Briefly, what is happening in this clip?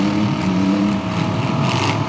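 Several demolition derby pickup trucks' engines running and revving at once, their pitch repeatedly rising and falling as they accelerate and back off.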